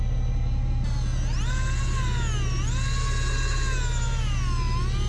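Electric fishing reel's motor whining as it winds, its pitch rising about half a second in and then gliding up and down with the motor speed, over the steady low drone of the boat's engine.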